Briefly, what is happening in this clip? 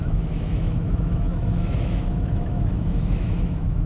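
Engine and road noise of a vehicle driving in traffic, heard from inside: a steady low rumble.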